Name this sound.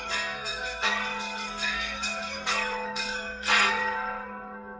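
church bell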